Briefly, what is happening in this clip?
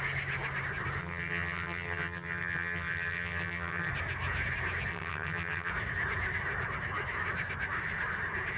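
A dense chorus of frogs calling from a pond: many overlapping fast-pulsed, trilling calls merge into one steady, loud din.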